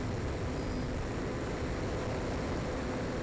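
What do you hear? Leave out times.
Onboard sound of a radio-controlled airplane in flight: a steady rush of wind over the microphone with the propeller motor's whine, which steps down in pitch several times as the throttle changes.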